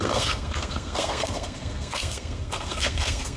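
Packaging and small plastic parts being handled: scattered clicks and short rustles and crinkles.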